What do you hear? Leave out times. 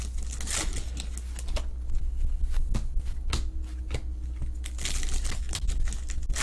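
Foil trading-card pack wrappers crinkling and tearing as packs are ripped open and the cards inside are handled, in a string of sharp crackles and rustles over a steady low hum.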